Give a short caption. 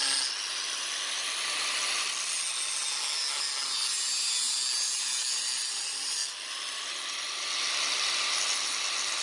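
Angle grinder with a cut-off disc cutting through the steel tailpipe of a Yamaha Byson motorcycle muffler.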